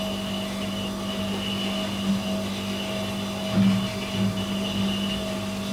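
Steady faint electrical hum made of a few constant tones over light hiss: room tone, with a slight swell about three and a half seconds in.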